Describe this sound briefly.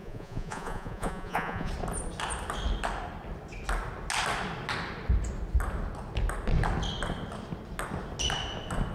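Table tennis rallies: the ball clicks sharply off the rackets and the table in quick runs of hits, with pauses between points. Short high squeaks, typical of players' shoes on the court floor, come in among the hits.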